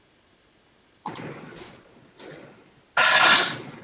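Two quick computer mouse clicks about a second in, followed by faint handling noise. Near the end comes a short, louder breathy rush of noise into the microphone that fades over under a second.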